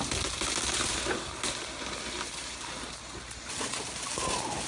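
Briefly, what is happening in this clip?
African elephant moving through dry bush close by: rustling and crackling of branches and leaves.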